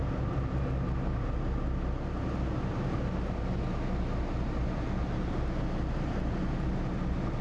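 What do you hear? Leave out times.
Steady low drone of a car ferry's engines, heard from the open deck while the ship is under way.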